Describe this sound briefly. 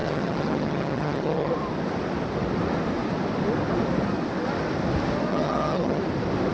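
Whitewater churning and rushing steadily around an inflatable raft held sideways in a river hole, as the raft surfs the recirculating wave.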